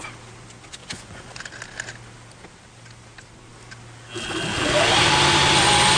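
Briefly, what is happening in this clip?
Metal lathe spinning up with a short rising whine and running steadily while it takes a skim cut on the workpiece.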